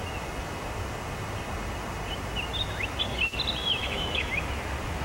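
Steady low background rumble with a few birds chirping, then near the end a single sharp crack of a golf club hitting the ball off the tee.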